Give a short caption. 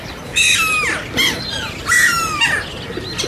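A flock of black-headed gulls calling with short, harsh, falling cries.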